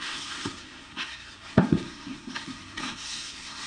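A cloth rubbing and wiping over the face of a cherry-wood pizza peel, buffing in its mineral oil and beeswax finish. There is a small knock about a second in and a sharp wooden knock a little later, the loudest sound here.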